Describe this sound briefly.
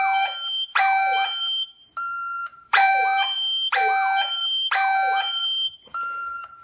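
Alarm siren of an ADT Safewatch Pro 3000 security system sounding.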